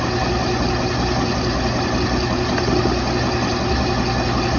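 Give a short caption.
LG Mega Capacity top-load washing machine on its bulky/bedding cycle, its tub turning a bean bag chair with the lid open: a steady motor hum and machine drone that holds level throughout.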